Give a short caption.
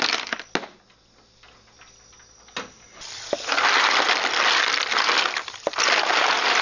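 Hard shells of giant edible snails clicking and clattering against each other in a plastic tub.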